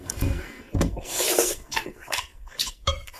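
Wet mixing and scraping of rice with soy-marinated crab innards in a glass bowl, with sharp clicks of a wooden spoon against the glass; a short falling tone near the end.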